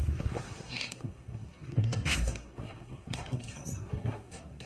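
Bengal kittens scrambling over cushions and bedding: irregular soft bumps, taps and fabric rustles, with one sharp knock about two seconds in.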